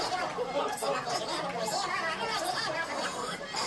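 Voices played backwards as a recording is rewound: garbled, speech-like chatter with no words that can be made out.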